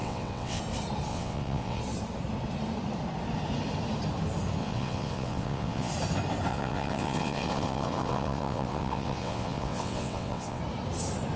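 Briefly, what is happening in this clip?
Empty flat cars of a long freight train rolling past: a steady rumble of wheels on rail with scattered sharp clanks and clatter.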